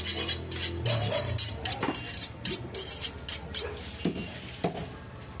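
Butcher's steel knife making quick metallic scraping and clinking strokes for about four seconds, then a few separate knocks as it works into a goat carcass on a wooden chopping block.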